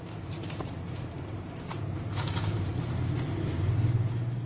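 Plastic cling film crinkling and rustling in irregular crackles as hands tuck and smooth it over a marinated mutton leg in a steel dish, over a steady low hum that stops near the end.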